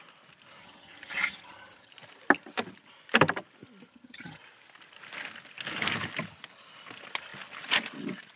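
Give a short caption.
Irregular clicks, knocks and rustling from a mesh net trap full of live giant freshwater prawns being handled.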